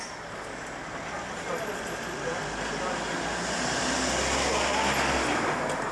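A road vehicle passing close by, its engine rumble and tyre noise swelling to a peak about five seconds in, then falling away.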